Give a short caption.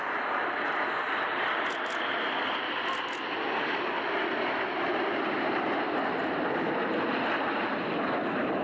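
Red Arrows' BAE Hawk T1 jets flying past in formation.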